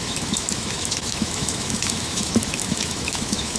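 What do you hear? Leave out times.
Steady rainfall: an even hiss with many sharp individual drop hits.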